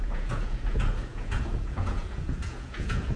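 Stationary exercise bike being pedalled: a run of light ticks and clicks, a few a second.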